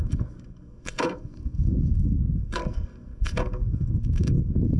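Handling sounds as a largemouth bass is held and unhooked by hand: a few sharp clicks and knocks, two close together about three and a half seconds in, over a low, uneven rumbling.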